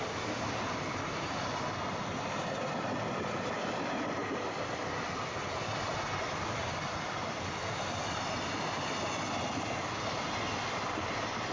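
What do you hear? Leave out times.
A container freight train running through the station.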